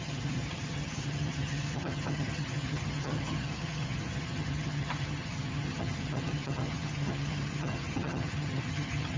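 Steaks, green peppers and onions sizzling in a cast-iron skillet, with a fork tapping and scraping against the pan a dozen or so times as the steaks are laid in.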